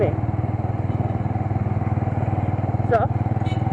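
Motorcycle engine running steadily at an even speed, with no revving.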